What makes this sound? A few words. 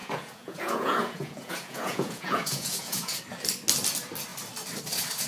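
puppy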